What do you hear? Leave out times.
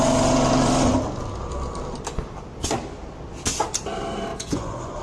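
Richpeace automatic pattern sewing machine stitching slipper pieces in a template.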